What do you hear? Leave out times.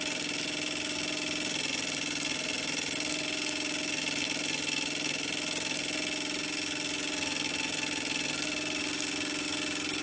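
Microcosm M89 miniature steam engine running steadily on its boiler.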